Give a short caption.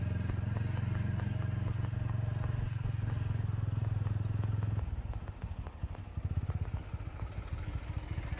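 Small motorcycle engine running with a steady low hum as it rides slowly.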